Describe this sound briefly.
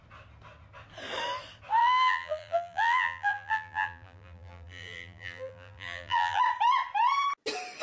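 A person laughing hysterically in high-pitched, squealing fits, in two spells.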